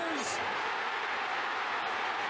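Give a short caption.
Large stadium crowd cheering loudly and steadily as the winning run is called safe at home plate.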